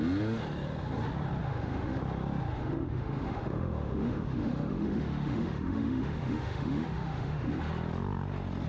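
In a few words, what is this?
dirt bike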